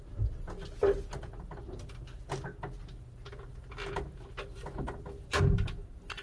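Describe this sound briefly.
Small handling clicks at a 240 V 50 A ELCI breaker.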